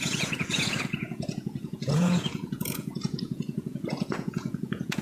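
A small engine running steadily with an even, rapid beat.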